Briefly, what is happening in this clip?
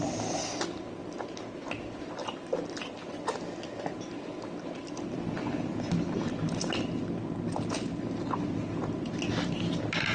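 Children eating instant noodles.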